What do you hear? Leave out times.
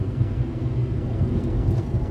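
A car's engine and tyre noise heard from inside the vehicle while driving along a narrow road: a steady low rumble with a few small knocks and clicks scattered through it.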